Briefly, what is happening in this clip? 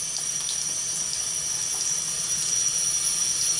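Thin stream of water running from a kitchen faucet into the sink: a steady hiss, broken by small irregular splashes and ticks as a cat laps at the stream.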